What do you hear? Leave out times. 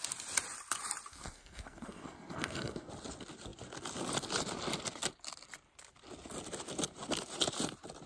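Rustling and crinkling of something being handled close by.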